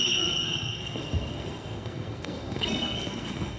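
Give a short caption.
Badminton drill hits.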